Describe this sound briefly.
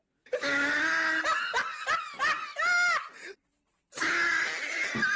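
Loud wordless vocal outbursts from a person.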